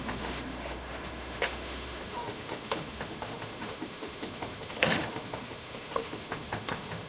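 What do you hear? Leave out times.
Fine 3000-grit sandpaper rubbed by hand back and forth over a plastic headlight lens to take off the oxidation.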